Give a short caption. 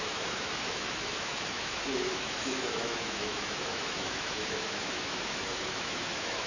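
Steady recording hiss with faint, muffled speech heard on and off, too distant to make out.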